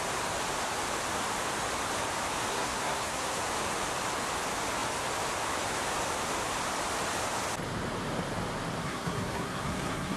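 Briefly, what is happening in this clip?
Flash-flooding river: a steady rush of fast, turbulent floodwater.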